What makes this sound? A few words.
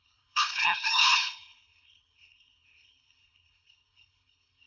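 junglefowl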